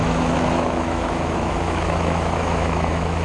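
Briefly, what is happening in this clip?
Rescue helicopter hovering overhead, its rotor and engine running steadily with a deep rhythmic throb, heard from close beneath on the long line.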